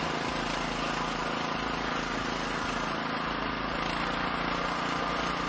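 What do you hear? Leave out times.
Oka walk-behind tractor's single-cylinder petrol engine running steadily at a constant speed while the machine is driven along a dirt track.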